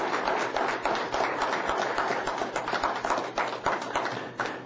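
A small group of people applauding, many quick hand claps overlapping.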